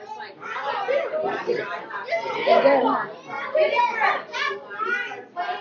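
Children's voices talking and calling out over one another, with no words standing out clearly.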